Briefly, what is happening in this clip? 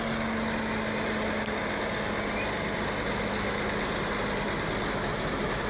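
Heavy diesel semi-trailer trucks running at low speed as they pass and approach, with a steady engine drone throughout.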